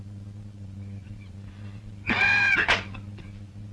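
A single short high-pitched call, about half a second long, arching up and then down in pitch, comes about two and a half seconds in and ends in a sharp click. It sits over a steady low hum from the old soundtrack.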